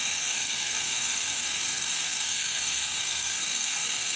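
Steady hiss of an oxy-hydrogen gas welding torch flame, turned down to a soft, reduced-oxygen flame, held on a magnesium plate while the filler rod melts into the flux-covered weld puddle.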